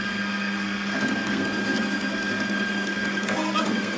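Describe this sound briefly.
Metal lathe running with a steady hum while its cutting tool works a steel pinion blank.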